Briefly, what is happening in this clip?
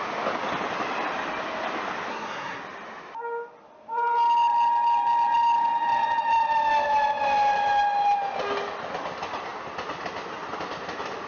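Indian Railways express trains passing at speed, a steady rumble and clatter of wheels and coaches.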